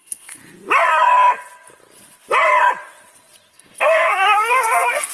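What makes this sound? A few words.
dog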